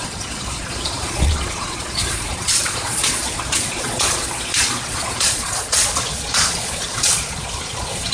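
A toddler's shoes slapping and splashing in a shallow rain puddle on asphalt: about eight sharp splashes roughly half a second apart from a few seconds in, over the steady trickle of rainwater running from a downspout.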